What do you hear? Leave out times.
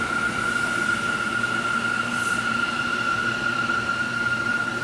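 New York City Subway R179 train pulling into the station and slowing: a rumble of wheels on rail that grows louder.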